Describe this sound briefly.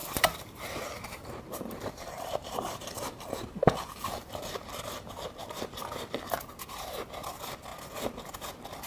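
Dense, crackly crunching and chewing of frost ice as a person bites into and chews white, snowy chunks of freezer frost. A few louder, sharp cracks are scattered through it.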